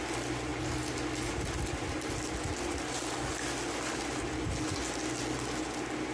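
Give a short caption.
Thin plastic food wrap crinkling and rustling as it is peeled off a slice of pizza, in many small crackles, over a steady low hum.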